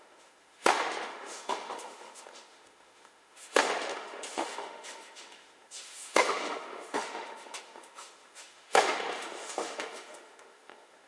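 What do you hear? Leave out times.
Tennis rally: a series of sharp pops as rackets strike the ball, with lighter ball bounces in between.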